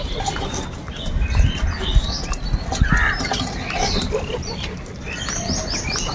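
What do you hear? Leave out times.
A flock of house crows cawing.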